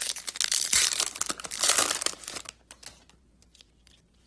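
Foil wrapper of a Panini Playoff football card pack being opened by hand, a dense crinkling rustle that stops about two and a half seconds in.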